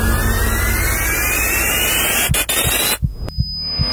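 Sound-design riser in an edit's soundtrack: a whine rising steadily in pitch over a low pulsing hum. It cuts off abruptly about three seconds in, with a couple of sharp clicks, leaving a faint high steady tone.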